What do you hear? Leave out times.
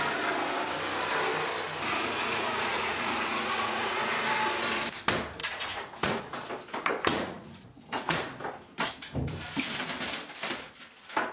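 A power saw cutting through a fiberglass tub-shower surround.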